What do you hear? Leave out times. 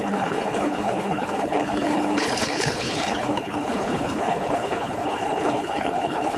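Drill press motor running steadily, with about four louder surges as the twist bit bores through plywood.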